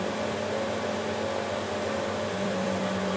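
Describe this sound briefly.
Steady machine hum, like a running fan, with a constant low tone and a fainter higher one.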